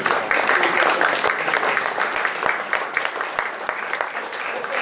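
Audience applauding, a dense patter of many hands, with a few sharper, louder claps standing out.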